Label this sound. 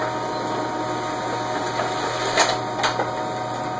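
hum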